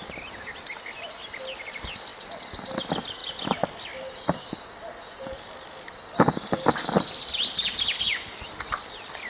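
Small birds chirping and singing faintly, with a busier run of chirps from about six to eight seconds in, and a few soft clicks in between.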